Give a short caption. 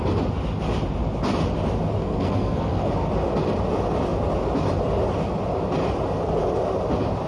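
Train running at speed, heard from inside the carriage: a steady low rumble with a hum underneath, and frequent sharp clicks and knocks from the wheels on the rails.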